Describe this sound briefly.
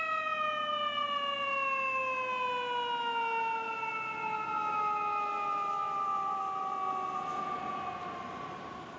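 Road and vehicle noise.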